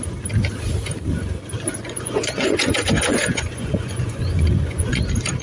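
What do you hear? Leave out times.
Vehicle engine running at low speed over a rough, unpaved dirt road, with irregular rattles and knocks from the bumpy ride.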